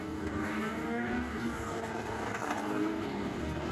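Several race car engines running at a distance, their pitch slowly rising as they accelerate.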